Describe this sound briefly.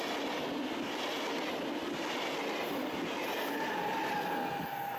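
Electric-hauled passenger trains running past close by, one after the other, with a steady clickety-clack of wheels over the rail joints.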